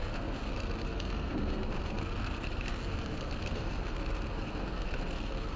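Steady road noise heard from inside a car at highway speed: tyres on wet pavement over the low drone of the car.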